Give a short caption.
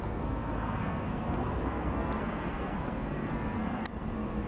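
Eurocopter EC135 P2+ police helicopter flying overhead, its rotor and turbine noise a steady rumble with a low hum.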